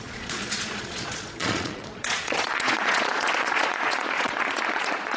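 A sharp slap about a second in as the solver's hands stop a Speed Stacks competition timer at the end of a Rubik's Cube solve. Audience applause follows and continues.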